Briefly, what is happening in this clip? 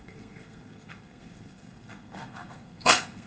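A few light clinks of a spoon against a dish.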